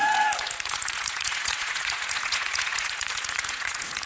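Audience applauding: a dense patter of many hands clapping, loudest in the first half second and then holding steady.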